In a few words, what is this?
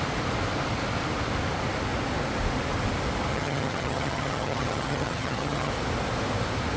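waterfall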